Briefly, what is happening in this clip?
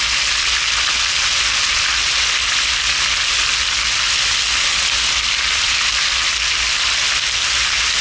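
Battered chicken pieces shallow-frying in a little oil in a cast iron skillet: a steady, even sizzle.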